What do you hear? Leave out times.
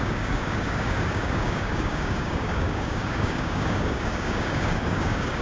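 Steady wind rush on a motorcycle-mounted camera's microphone while a 2005 Honda VFR 800 rides at road speed, with the bike's running noise underneath.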